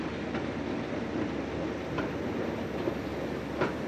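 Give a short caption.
Walt Disney World Mark VI monorail train moving past the platform with a steady rumble.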